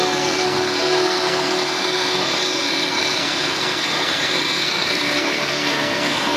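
Wood-rounding (dowel-making) machine running steadily, its cutter head shaving a square wooden stick into a round rod as it is fed through.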